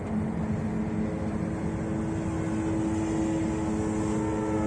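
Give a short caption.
Eachine E180 RC helicopter in flight.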